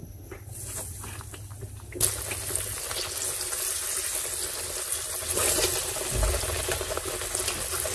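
Cooking oil sizzling in a hot frying pan: a steady hiss that starts suddenly about one and a half seconds in.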